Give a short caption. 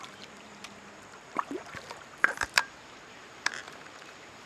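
Hooked tilapia splashing and thrashing at the water's surface in short, scattered splashes.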